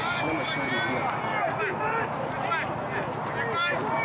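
Several spectators' voices talking and calling out at once on the sideline of a youth lacrosse game, overlapping so that no clear words come through.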